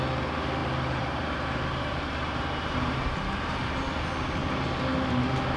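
Kubota tractor's diesel engine running steadily as the tractor carries a heavy log on its front loader.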